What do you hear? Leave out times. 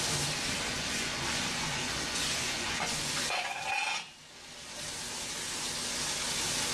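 Kettle hissing as the water heats toward the boil.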